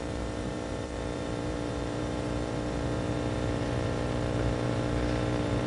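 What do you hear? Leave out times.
Steady electrical hum with many overtones under a hiss, growing slightly louder.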